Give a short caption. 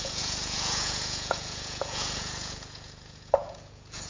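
Octopus and tomato sauce sizzling in a hot stainless-steel frying pan with the gas just turned off.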